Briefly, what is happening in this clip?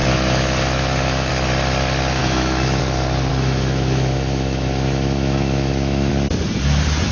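Small engine of a portable fire pump running steadily.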